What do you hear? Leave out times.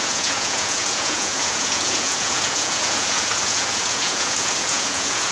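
Steady rain falling on paved ground, a dense hiss of drops that grows gradually a little louder.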